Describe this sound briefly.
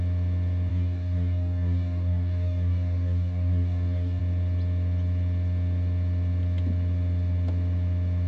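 Egg incubator running with a steady, even hum.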